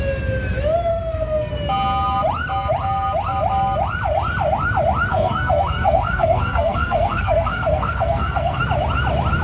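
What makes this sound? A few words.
siren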